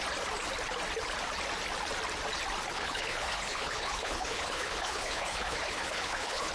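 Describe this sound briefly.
Shallow stream running over pebbles: a steady, even rush of water full of small trickles and splashes.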